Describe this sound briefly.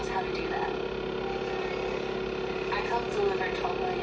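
A steady machine hum with a constant tone and a low rumble, with faint, indistinct speech at times.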